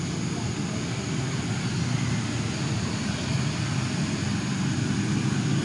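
Steady outdoor background noise: a low, even drone with a hiss above it, with no distinct events.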